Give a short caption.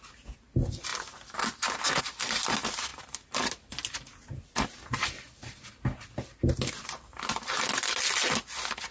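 Small paper memo pads tapped down onto a table a few times.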